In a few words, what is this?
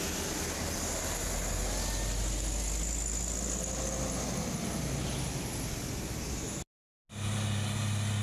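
truck engine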